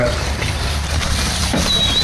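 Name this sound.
bird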